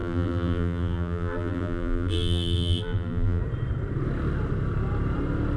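Bajaj Pulsar 135LS motorcycle running steadily in city traffic, its engine under road and wind noise. A vehicle horn sounds once for under a second, about two seconds in.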